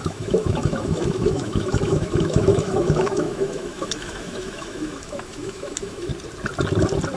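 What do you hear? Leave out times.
A scuba diver breathing underwater through a regulator.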